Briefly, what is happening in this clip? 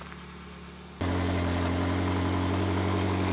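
Sports car engines.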